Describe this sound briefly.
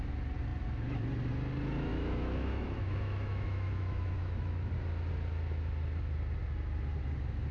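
Yamaha Ténéré 700 parallel-twin motorcycle engine running under way.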